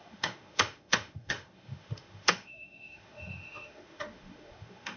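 Computer keyboard keys being typed: single sharp key clicks at an uneven pace, with a gap in the middle.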